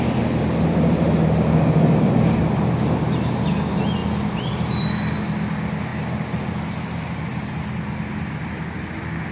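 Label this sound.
birds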